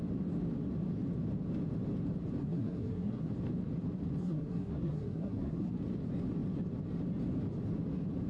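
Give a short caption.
Steady, loud cabin noise of an Airbus A330-300 climbing out: its Rolls-Royce Trent 700 engines and the airflow heard as a deep, even rumble from inside the cabin, with a faint steady whine above it.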